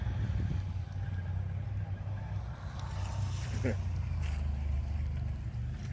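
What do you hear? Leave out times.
ATV engines running at low revs, a steady low hum with little change in pitch.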